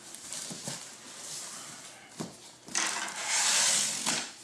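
Handling of a large cardboard box being opened: a few light taps and knocks, then about three seconds in a loud, scraping rustle of cardboard flaps being pulled open over bubble wrap, lasting about a second and a half.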